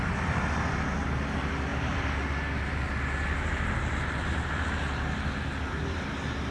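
A motor droning steadily at a low pitch, with outdoor background noise.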